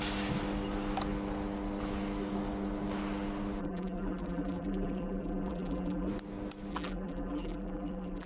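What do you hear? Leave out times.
A steady machine-like hum made of several held low tones, with a few sharp clicks and brief hissy rushes.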